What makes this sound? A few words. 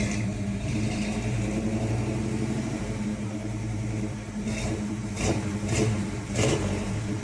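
truck engine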